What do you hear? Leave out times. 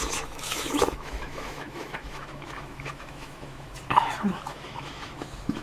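Crisp, juicy watermelon flesh being bitten and chewed: crunching bites.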